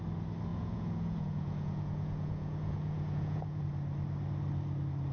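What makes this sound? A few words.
boat engine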